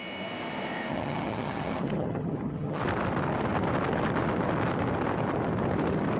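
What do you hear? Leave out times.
Late-1960s Sears Coldspot 18,600 BTU window air conditioner running on high fan, driven by its newly fitted Fasco fan motor, with a faint whine over a steady rush of air.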